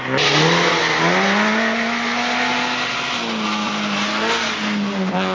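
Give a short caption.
Rally car engine driven hard.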